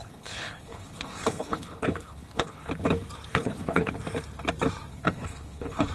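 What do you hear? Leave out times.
Pittsburgh hydraulic floor jack being pumped, its saddle rising to a golf cart's frame.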